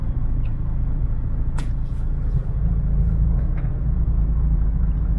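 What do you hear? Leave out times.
Paccar MX 460 diesel engine of a DAF XF105 truck idling steadily, heard from inside the cab as a low rumble.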